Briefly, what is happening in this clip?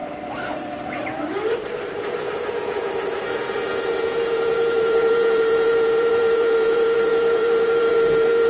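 CNC lathe turning a metal workpiece: a steady whine of several tones from the spindle and cutting tool over a steady hiss.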